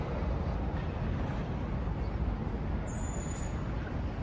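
Steady city street traffic noise from passing cars and buses, heaviest in the low end, with a short high squeal about three seconds in.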